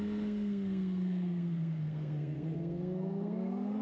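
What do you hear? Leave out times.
Race motorcycle engine at racing speed, heard from on board over wind rush: revs climbing through quick upshifts.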